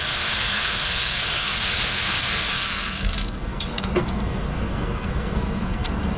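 Pneumatic air ratchet running for about three and a half seconds, a loud hiss of exhaust air over a steady motor whine, as it spins out a timing cover bolt; it cuts off suddenly, followed by a few light metallic clicks.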